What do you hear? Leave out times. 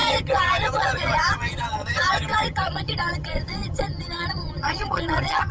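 People talking over a steady low rumble of a vehicle on the move.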